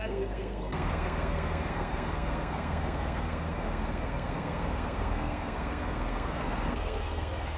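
Diesel train engine idling at a station platform: a steady low drone that sets in about a second in.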